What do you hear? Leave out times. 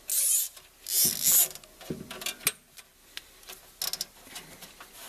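Nylon zip ties being pulled through and cinched tight around a power cord.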